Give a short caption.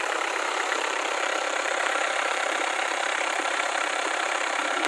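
Engine of a homemade articulated four-wheel-drive off-roader (a karakat) running steadily at low revs.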